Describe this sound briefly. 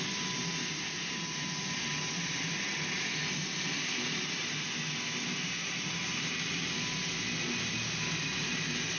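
CNC plasma torch cutting steel plate: a loud, steady hiss of the arc and its air jet, with a thin steady tone through it.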